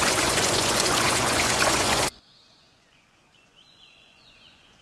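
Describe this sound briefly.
Water running and pouring steadily, as from a fountain spilling into a pool.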